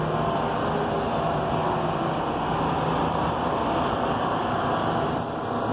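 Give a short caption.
Steady city street traffic noise: a continuous rumble of passing road vehicles and running engines, with a low steady hum under it.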